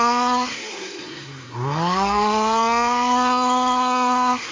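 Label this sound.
brush cutter engine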